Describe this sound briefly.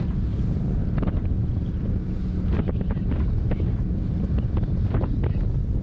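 Small open motorboat under way in choppy sea: a steady engine hum under heavy wind buffeting on the microphone, with the hull knocking and splashing on the waves at irregular moments.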